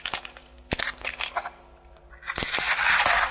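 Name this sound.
crackling noise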